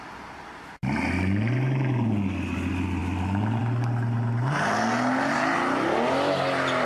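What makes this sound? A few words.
car engine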